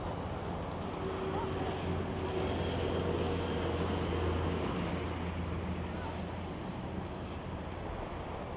華源村, Taimali Township - the waves
Traffic Sound, Sound of the waves
Zoom H2n MS +XY
Taitung County, Taiwan, 5 September 2014